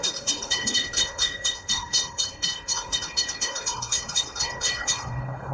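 Railroad crossing warning bell ringing rapidly, about four strokes a second, as the crossing gates rise. It cuts off suddenly a little after five seconds in, leaving a low steady engine hum.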